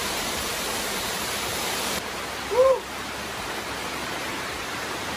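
Rain falling on plastic shrink-wrap sheeting, heard from inside the shelter as a steady hiss. The sound changes a little under two seconds in, and a brief rising-and-falling voice-like sound comes just after.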